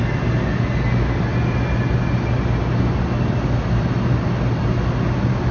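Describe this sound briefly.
Steady low droning hum of building ventilation filling a large empty mall interior.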